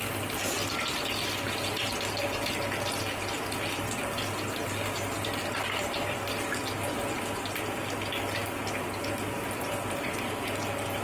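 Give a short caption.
Spices, nuts and raisins sizzling in hot oil in a nonstick frying pan, a steady crackling fry as a spatula stirs them, over a low steady hum.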